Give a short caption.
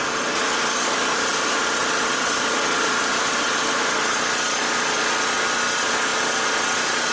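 A 2021 Iseki five-row riding rice transplanter running at work, its engine and planting mechanism heard close up, loud and steady throughout.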